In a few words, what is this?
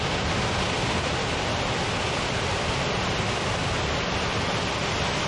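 waterfall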